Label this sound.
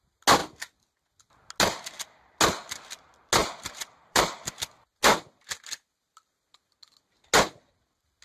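shotgun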